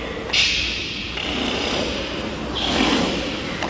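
Two sharp, hissing exhalations from a kicker breathing out hard as the kicks go out, one about half a second in and another near three seconds, with a brief knock just before the end.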